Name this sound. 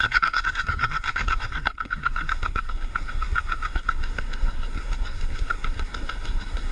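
bird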